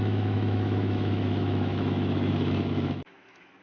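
Military tank's engine running with a low, steady note, cutting off suddenly a little over three seconds in.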